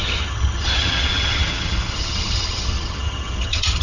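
Red protective plastic film being peeled off a new iPhone 4S replacement screen: a soft hiss, then a quick run of sharp crackles near the end as the film comes away.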